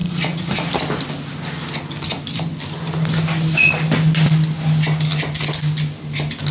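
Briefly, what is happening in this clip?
Barber's scissors snipping wet hair, many crisp snips in quick irregular runs. A low steady hum runs underneath, slowly falling in pitch.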